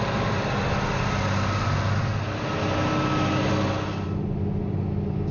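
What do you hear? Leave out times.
Deutz-Fahr 6175 TTV tractor's turbocharged six-cylinder diesel running steadily under load while pulling a chisel plow through the soil.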